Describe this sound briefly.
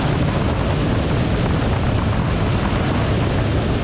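Dodge Dart rally car driving: steady engine and road noise, with wind buffeting the camera microphone.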